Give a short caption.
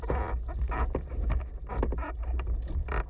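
Hull and outrigger floats of a sailing canoe under way in strong wind, with water splashing and slapping against them over a steady heavy rumble of wind on the microphone.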